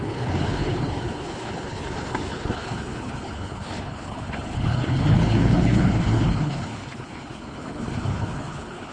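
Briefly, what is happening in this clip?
Mitsubishi Triton pickup's engine working hard in deep mud.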